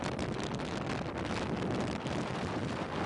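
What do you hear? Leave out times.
Steady rush of wind buffeting the microphone at downhill speed, mixed with the roll of longboard wheels on asphalt.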